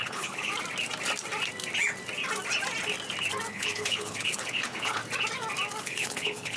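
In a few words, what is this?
bird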